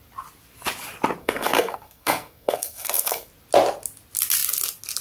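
Slime being squeezed and worked by hand, making a series of crackly, crunchy squishes.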